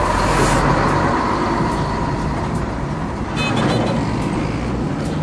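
Steady road-vehicle noise, a continuous rumble of motor traffic with no words over it.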